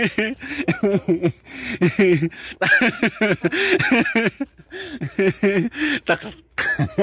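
Lively talking broken by laughter, the voice rising and falling quickly and rarely pausing.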